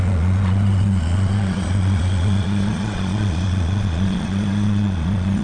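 Lamborghini Aventador's V12 idling at a standstill in traffic: a steady, deep drone that holds at one pitch.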